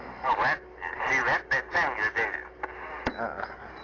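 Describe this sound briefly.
CB radio receiver's speaker playing distant skip stations: garbled, band-limited voices that break in and out through static, over a steady low tone.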